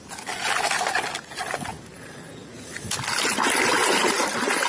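Water splashing and sloshing as a hand scrubs a muddy toy truck in water. It gets louder about two and a half seconds in.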